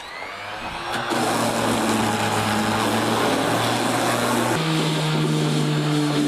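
Electric detail sander running on a plywood boat hull: a steady buzzing hum over the rasp of the sanding pad. It starts about a second in, its pitch steps up about four and a half seconds in, and it drops back down near the end.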